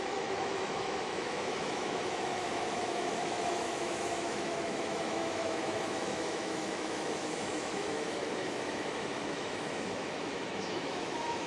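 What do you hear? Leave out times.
A coupled JR East 400 series and E4 series Shinkansen train arriving through the station: a loud, steady rush of wheels on rail and air. Two faint humming tones under the rush sink slowly in pitch as the train slows.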